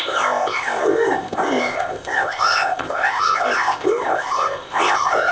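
A litter of jämthund (Swedish elkhound) puppies whining together, many high calls rising and falling and overlapping one another without a break.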